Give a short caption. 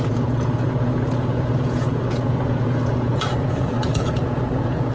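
Cut cabbage tipped from a glass bowl into a stainless steel pot and stirred with a spoon.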